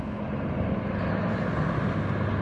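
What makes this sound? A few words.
bus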